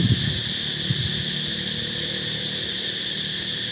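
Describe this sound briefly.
A steady, high-pitched insect chorus drones on without a break.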